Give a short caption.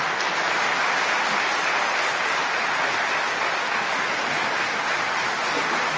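Concert audience applauding steadily.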